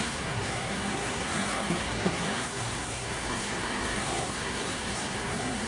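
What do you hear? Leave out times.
Noodles and spinach sizzling in a hot oiled nonstick wok while being stirred and tossed with a spatula, a steady frying hiss with a few light knocks of the spatula against the pan.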